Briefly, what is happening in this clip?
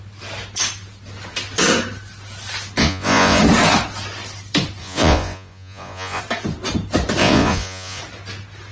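Cardboard shipping box being handled by hand: scattered knocks and scrapes of cardboard.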